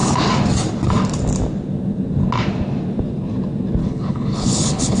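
Thick cardboard pages of a board book being turned by hand, with soft handling rustles and one sharp tap about two and a half seconds in.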